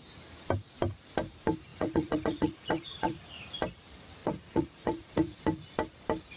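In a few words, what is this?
clicking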